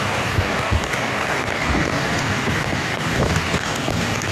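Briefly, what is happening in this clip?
Heavy monsoon rain pouring onto a flooded street and paving: a steady hiss, with many sharp raindrop hits close by.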